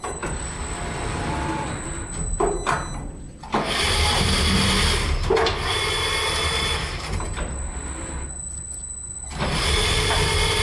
Franclens, France - Cheese making
In the "fromagerie Gojon", people are making traditional cheese called Comté Pyrimont. It's a 45 kg cheese, which needs 18 to 24 months refinement. This cheese is excellent and has a very stong odour. Here, a machine is turning each cheese, brush it with water and salt, and replace it back to the good place.